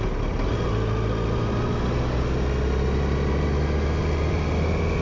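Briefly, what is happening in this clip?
Motorcycle engine running as the bike rides along at street speed, heard from the rider's position with road noise.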